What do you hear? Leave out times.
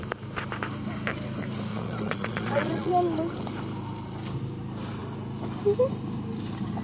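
Distant voices of people talking over a steady low machine hum.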